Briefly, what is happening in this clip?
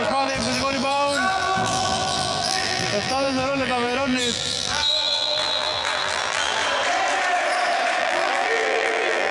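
Basketball game sounds echoing in a sports hall.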